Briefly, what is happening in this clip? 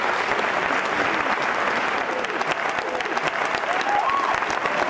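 Large theatre audience applauding at a curtain call, a dense, steady clapping that runs on without a break, with a few voices calling out above it.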